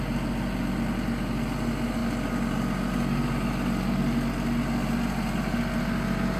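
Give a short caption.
Diesel engine of an LS compact tractor running steadily at working speed while it drags a box blade through loose dirt.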